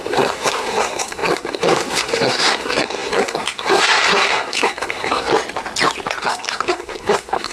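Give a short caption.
Close-miked crunching and chewing of soft, powdery ice dusted with matcha powder: repeated bites, each a dense run of crisp crackling crunches.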